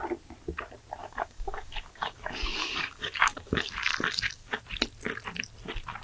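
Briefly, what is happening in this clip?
A person eating close to the microphone.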